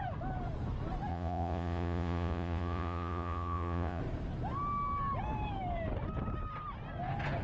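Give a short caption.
Steel dive roller coaster heard from the moving train: a steady rush of wind and track roar. Riders let out several rising-and-falling whoops and screams over it.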